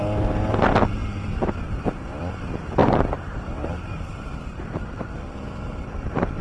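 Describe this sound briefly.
Two-stroke bicycle engine from a cheap Chinese "80" kit running under way, its buzzing note rising steadily as the bike gathers speed.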